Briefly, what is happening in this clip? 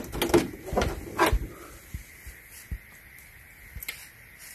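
Handling sounds of a 3.5 mm audio cable being plugged into jacks: scattered clicks and knocks, with rustling and a few brief hissing rubs.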